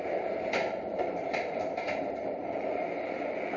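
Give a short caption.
Antweight combat robots fighting: a steady whir from a spinning weapon and whining drive motors, with frequent sharp knocks and scrapes as the robots hit each other and the arena walls.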